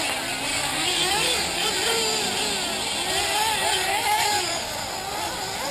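Several 1/8-scale nitro RC buggies' small glow-fuel engines racing: overlapping high-pitched buzzes that keep rising and falling as the throttles open and close.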